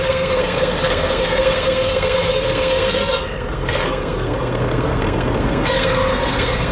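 Tractor-driven cordwood saw bench's circular blade cutting a log, with the Ferguson TE20's engine running under load beneath it. The cutting noise drops away about three and a half seconds in and starts again about two seconds later, as a fresh cut begins.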